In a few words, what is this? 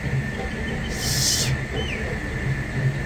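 hum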